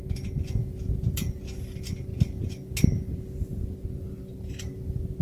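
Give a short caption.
Metal frame pipes of a shelter cover clicking and clinking as a crossbar is worked and slid into its fitting on the arch: scattered light metal clicks.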